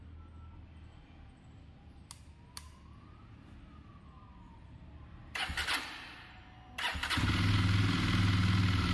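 A Jawa motorcycle's single-cylinder engine being started. Two light clicks come about two seconds in, then a short burst of electric-starter cranking. A second later it cranks again, the engine catches, and it runs loudly from about seven seconds in.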